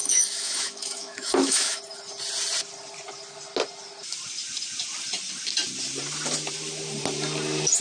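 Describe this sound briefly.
Small metal engine parts clinking, scraping and knocking as gears and the gearshift mechanism are taken out of an opened Yamaha Serow 225 crankcase half.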